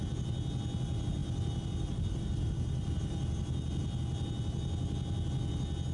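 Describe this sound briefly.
CH-47 Chinook tandem-rotor helicopter in flight: steady rotor and turbine engine noise with a constant whine over a deep rumble.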